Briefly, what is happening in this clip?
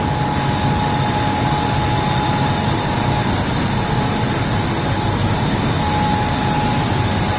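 Pet food pellet extruder line running: steady machinery and motor noise with a steady whine over it.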